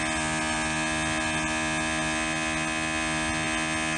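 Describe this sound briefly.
Electric vacuum pump running with a steady hum, pulling a vacuum on a filter flask during vacuum filtration.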